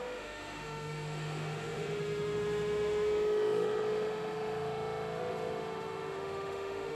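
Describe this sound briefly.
Flashforge Adventurer 5M CoreXY 3D printer running its automatic vibration calibration: the motors hum and buzz in several held tones that shift slowly in pitch.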